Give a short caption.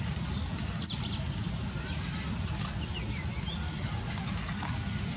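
Outdoor ambience: a few bird chirps and a short trill over a steady high insect drone and a low rumble.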